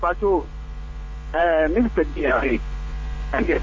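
A person speaking in short phrases, with a steady low mains hum underneath that carries on through the pauses.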